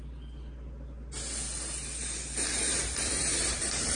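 Aerosol hair-colour spray can spraying onto hair: a steady hiss that starts suddenly about half a second in and grows louder a second later.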